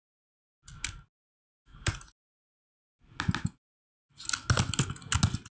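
Typing on a computer keyboard: single key presses about a second and one and a half seconds in, a couple more near the middle, then a quick run of keystrokes near the end.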